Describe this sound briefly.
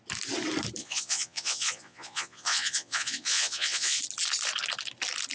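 Foil wrapper of an Upper Deck Black Diamond hockey card pack being torn open and crinkled by hand, in many short, irregular rustles, with the cards shuffling as they are pulled out.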